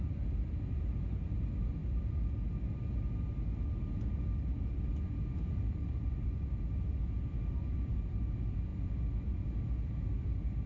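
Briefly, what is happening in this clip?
Steady cabin noise inside an Airbus A320neo descending to land.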